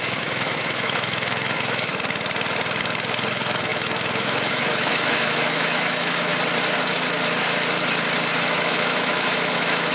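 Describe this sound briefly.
Toro 421 snowblower engine running steadily after a cold start, with the exhaust of a muffler that needs replacing.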